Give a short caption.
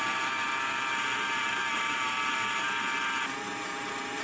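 Lego Technic gearbox running, its plastic gears whirring steadily with a high whine.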